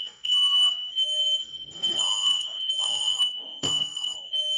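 Home smoke alarm sounding a loud, steady, shrill tone, with a knock about four seconds in. It has been set off by the oven, which the cook reckons needs cleaning out.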